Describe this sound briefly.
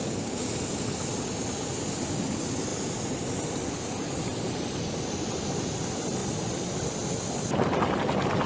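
Geothermal hot springs and steam vents bubbling and hissing: hot water and grey mud churning in small pools, a steady rushing noise.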